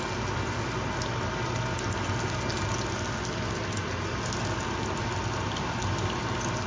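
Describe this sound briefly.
Corn dogs frying in hot oil: a steady sizzle with faint crackles.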